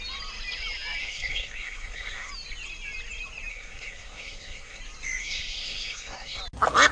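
Small birds chirping and twittering with many quick, short calls mixed with buzzing trills. Near the end it cuts abruptly to a duck's loud, rapidly repeated quacking.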